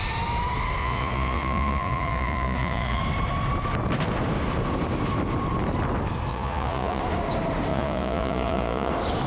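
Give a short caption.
Electric go-kart at racing speed: the motor's whine rises and falls in pitch as it speeds up and slows through corners, over a steady rumble of the wheels on the track. Tyres squeal briefly a few times in the corners.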